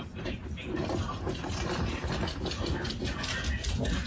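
Hands rummaging inside a Louis Vuitton Mini Lin Speedy canvas handbag, with soft irregular rustles and small clicks as items such as spare keys are settled inside.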